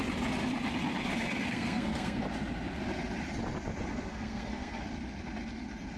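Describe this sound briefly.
Bangladesh Railway intercity express running through a station without stopping. The locomotive's chime horn cuts off just as it begins.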